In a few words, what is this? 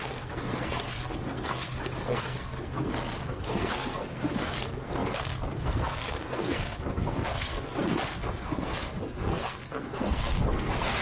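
water splashing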